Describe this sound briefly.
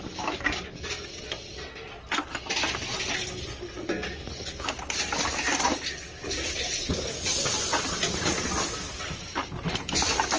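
Empty aluminium cans and plastic bottles clinking and clattering against one another in irregular knocks as they are handled out of bags for deposit return.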